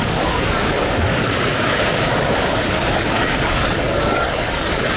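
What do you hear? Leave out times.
Small sea waves breaking and washing up a sandy shore.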